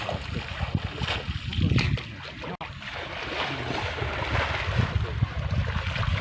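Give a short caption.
Shallow pond water splashing and sloshing as a seine net is hauled in by people wading, with a few sharp knocks and a low rumble underneath.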